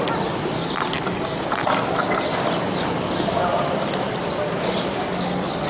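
Outdoor ambience with a few scattered sharp knocks, the loudest just under two seconds in, and faint high bird chirps.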